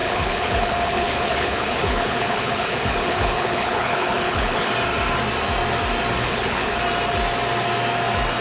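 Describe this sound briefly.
RevAir reverse hair dryer running steadily, its suction drawing a section of wet hair into the tube to dry it. A constant whoosh of air with a steady mid-pitched whine.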